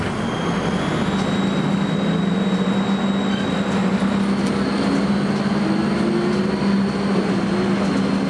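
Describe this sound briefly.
Volvo B10BLE single-deck bus heard from inside the saloon while driving: a steady low engine and drivetrain drone.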